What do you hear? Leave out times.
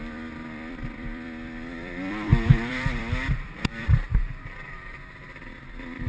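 Dirt bike engine revving up and falling back again and again as it is ridden hard, with knocks from the bike hitting bumps in the track.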